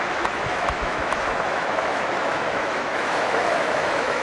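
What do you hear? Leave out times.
Large stadium crowd applauding steadily, a dense, even clapping.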